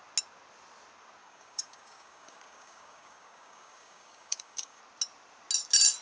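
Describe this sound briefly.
Scattered metallic clicks and clinks as a knife blade levers at a cordless drill motor's steel can and the armature is freed from it.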